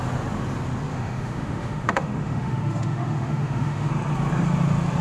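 A steady low mechanical hum in the background. About two seconds in come two or three sharp metallic clicks from a wrench on the rocker-arm adjuster locknut of a motorcycle's opened valve train, during a valve-clearance adjustment.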